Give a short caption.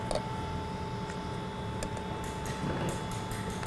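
Plastic electrical connectors being unclipped from the intake sensors on a plastic airbox: a few sharp clicks.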